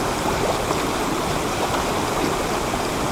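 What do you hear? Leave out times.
Mountain stream rushing over rocks, with a small waterfall pouring into a pool: a steady, even flow of water.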